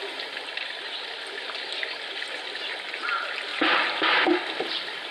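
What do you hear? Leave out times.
Steady trickle of running water.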